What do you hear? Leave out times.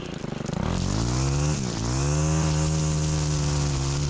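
Stihl FS 91 R string trimmer's small 4-MIX engine running at high revs while its line head cuts through thick overgrown weeds.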